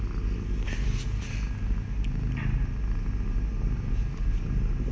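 A kitten purring steadily while it clutches and play-bites a hand, with a few brief soft scuffing noises from the struggle.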